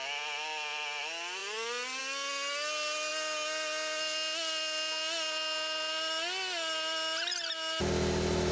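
Tao Tao Pony 50's GY6 139QMB 50cc four-stroke single-cylinder scooter engine being revved up from idle. The pitch climbs smoothly over a second or two, then is held steady at about 5,000 rpm with slight wavers. Near the end the high steady note stops abruptly.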